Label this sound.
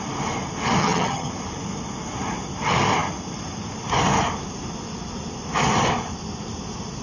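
stove burner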